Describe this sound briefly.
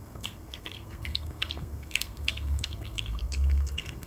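Pomeranian eating moist food from a bowl.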